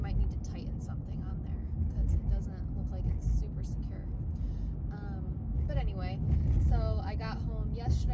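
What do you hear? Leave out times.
A woman talking in a car's cabin over the steady low rumble of the car being driven.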